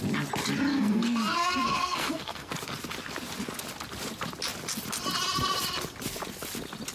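Zwartbles lambs bleating during bottle feeding: two clear, high-pitched bleats, one about one and a half seconds in and another about five and a half seconds in, with lower calls near the start.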